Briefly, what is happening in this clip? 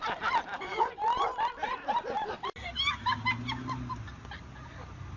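A chicken clucking.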